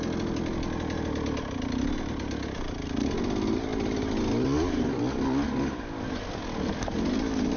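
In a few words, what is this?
dirt bike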